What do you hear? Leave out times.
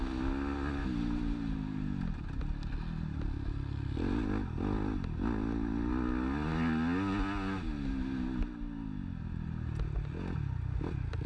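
Motocross bike engine heard on board while riding, revving up and falling back again and again as the rider accelerates, changes gear and slows for turns, with a few sharp drops in pitch.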